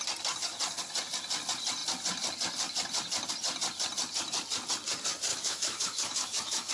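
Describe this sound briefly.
Motor-driven chaff cutter (toka machine) running.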